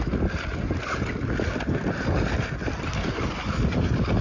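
Wind noise buffeting the microphone unevenly, with the small electric drive and tyres of an RC Ford F-150 Raptor toy truck crawling over loose gravel beneath it.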